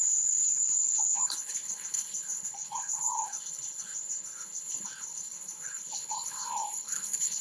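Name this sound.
insects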